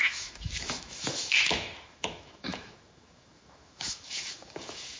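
Scattered light taps and clicks with shuffling on a tiled floor. The sharpest click comes about one and a half seconds in, followed by a quiet stretch of about a second before more light taps.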